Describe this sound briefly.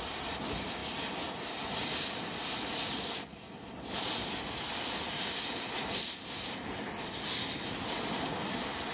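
Oxy-acetylene cutting torch running with a steady hiss as it melts a pistol.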